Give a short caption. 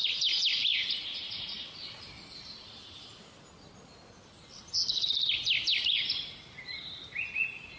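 A songbird singing.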